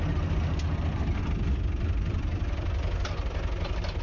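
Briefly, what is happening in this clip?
UTB Universal 445 tractor's four-cylinder diesel engine running steadily, heard from inside its cab as a loud low chug with a few light clicks and rattles.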